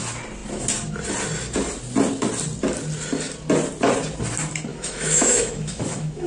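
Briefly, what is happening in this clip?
Close-up eating sounds: irregular wet clicks and smacks of chewing and lips, with fingers mixing rice and curry on a plate.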